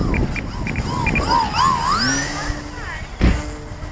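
A model aircraft's small motor winds up in pitch a little over one and a half seconds in, then holds a steady note. Wavering whistle-like tones come before it, there is a single knock near the end, and wind rumbles on the microphone throughout.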